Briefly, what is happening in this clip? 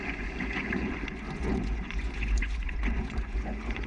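Water rushing and spraying off the hull of a small Spiral sailing dinghy sailing fast through chop, with a heavy rumble of wind buffeting the microphone and scattered splashes.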